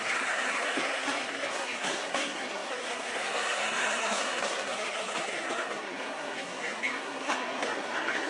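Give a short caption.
Container freight train's loaded wagons rolling past in a continuous rumble, wheels clicking over the rail joints. Brief wheel squeals come and go.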